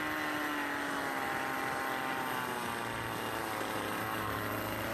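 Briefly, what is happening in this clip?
Stihl two-stroke chainsaw running while carving wood, its engine pitch dropping and climbing back several times as the revs rise and fall.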